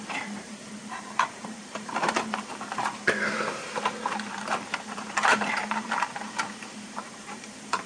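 Plastic model railway wagons being handled on the track: scattered light clicks and knocks as a hand sets and adjusts the rolling stock, the sharpest knock a little past halfway. A faint steady hum runs underneath.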